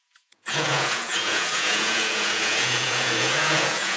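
D3542 1450 kV brushless outrunner motor on a 3S LiPo driving an RC jetboat's jet pump hard while the boat is held in place in water, churning water loudly under a steady high motor whine. It starts abruptly about three quarters of a second in and eases off near the end.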